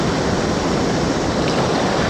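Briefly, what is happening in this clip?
Steady rush of a fast-flowing river current over rapids.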